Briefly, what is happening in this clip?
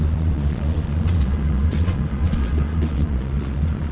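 A steady low rumble.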